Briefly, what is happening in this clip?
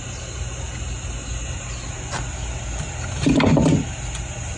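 Scattered knocks and clicks of tools and small objects being handled and set down on a wooden workbench, in a few short clusters.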